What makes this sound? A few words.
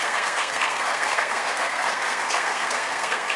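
applause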